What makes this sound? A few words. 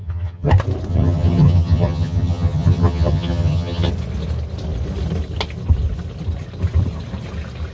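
oil draining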